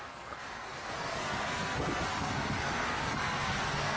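Highway traffic going past, a steady road noise that grows louder about a second in, with wind buffeting the microphone.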